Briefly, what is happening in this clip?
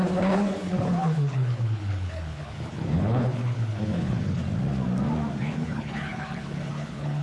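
A car engine revved hard while doing donuts on a wet road, its pitch swinging up and down over and over.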